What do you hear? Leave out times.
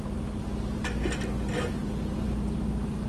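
A steady low hum runs throughout.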